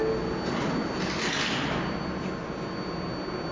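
R142A subway car's door chime, two short steady notes, the second lower, followed by the sliding doors closing about one and a half seconds in.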